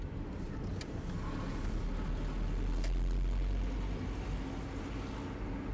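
Cabin noise of a 1997 Skoda Felicia pickup on the move: its 1.3-litre petrol engine and tyres give a steady low rumble, with a couple of faint clicks.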